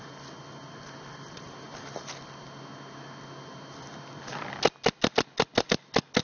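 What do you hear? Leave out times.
Paintball marker firing.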